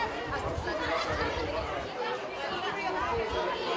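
Indistinct, overlapping voices of players and onlookers calling out around a football pitch, over a low, uneven rumble.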